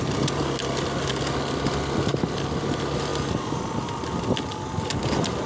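A vehicle's engine runs steadily with a low hum as it drives along a rough dirt track, with scattered sharp clicks and rattles over the road noise.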